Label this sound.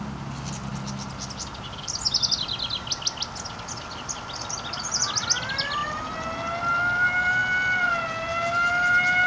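siren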